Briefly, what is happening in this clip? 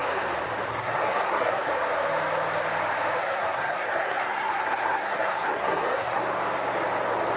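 Ford F-series pickup doing a burnout: the engine is held at high revs while the rear tyres spin and smoke, a loud, steady noise of engine and spinning tyres.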